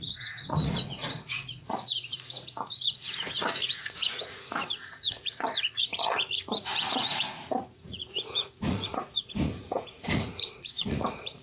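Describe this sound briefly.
Newly hatched chicks peeping rapidly and continuously while a broody hen clucks in short repeated clucks.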